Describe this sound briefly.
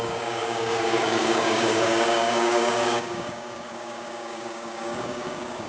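Large multirotor drone's propellers whirring in a steady, many-toned hum that grows louder as it comes closer.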